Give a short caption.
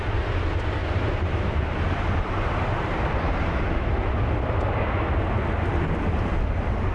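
Boeing 767-300F freighter's twin turbofan engines spooling up to takeoff thrust.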